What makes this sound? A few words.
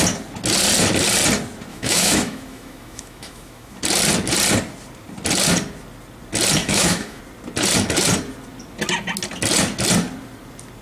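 sewing machine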